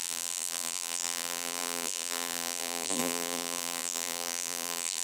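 Handling noise from cardboard playing-card boxes being picked up and moved: a brief rustle at the start, then scattered light clicks and taps. About three seconds in there is one duller knock.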